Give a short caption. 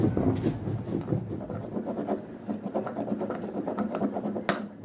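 Stone-on-stone grinding on a sil: a hand stone rubbed back and forth in quick, even strokes over the flat grinding slab, crushing wet mint, coriander, chillies and garlic to a fine paste.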